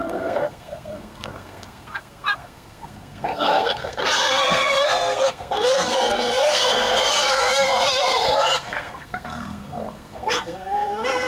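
Pot-bellied pig squealing loudly for about five seconds, starting a few seconds in, with shorter squeals near the end: distress squeals while the donkey tussles with it.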